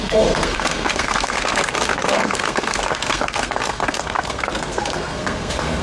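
Crowd applauding: dense, irregular clapping that thins out towards the end.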